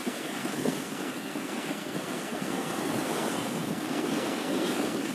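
Snowboard sliding down a snow slope: a steady rushing, scraping hiss of the board on the snow, mixed with wind on the microphone.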